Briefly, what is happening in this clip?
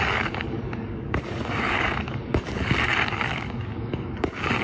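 Loots Vuurwerk Classic Cars fireworks cake firing shot after shot.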